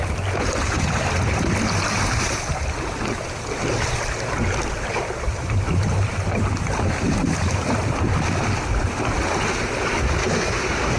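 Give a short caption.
Wind rumbling on the microphone over rushing, splashing water around a Sunfish sailing dinghy.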